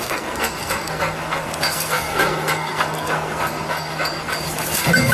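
A dog panting faintly and rhythmically, with faint high ticks repeating along with it and a short low sound about five seconds in.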